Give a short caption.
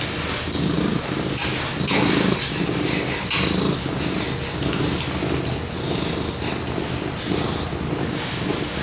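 Domestic cat purring steadily while being petted, the low rumble swelling and easing in a regular rhythm. A few soft clicks and rustles sound over it.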